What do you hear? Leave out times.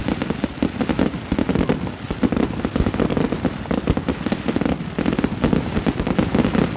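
Fireworks display in a dense barrage.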